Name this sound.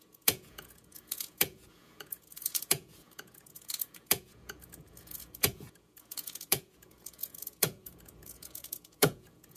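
soap cutter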